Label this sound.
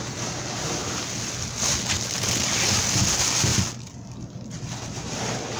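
plastic bag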